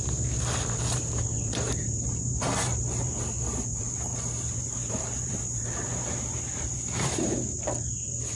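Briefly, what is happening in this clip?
Insects droning steadily on one high tone, with scattered rustles and clicks of grass and handling close to the microphone.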